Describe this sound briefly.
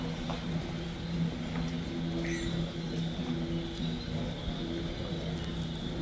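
Outdoor street ambience: indistinct voices under a steady low hum that fades in and out, with a faint steady high whine.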